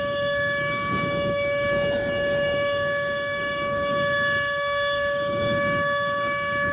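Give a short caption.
Federal Signal Model 2 outdoor warning siren sounding its test, a loud steady tone held at a constant pitch.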